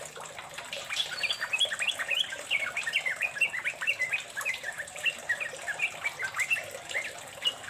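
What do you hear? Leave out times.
Yellow-vented bulbul (trucuk) singing long runs of rapid, chattering chirps.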